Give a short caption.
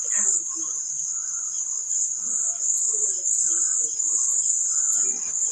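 Steady, high-pitched chirring of crickets.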